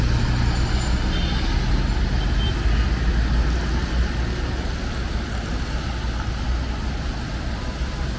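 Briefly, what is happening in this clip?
Street traffic rumbling steadily.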